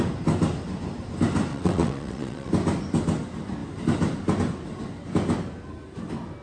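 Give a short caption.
A JR West 223 series electric train departs and runs past, its wheels clattering over rail joints in repeated groups of sharp knocks over a steady rumble. The knocks come closer together as it gathers speed.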